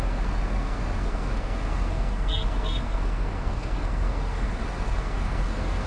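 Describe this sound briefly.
A procession of diesel farm tractors driving slowly past at close range, a steady, loud, low engine rumble; a Fendt Favorit 712 Vario passes closest.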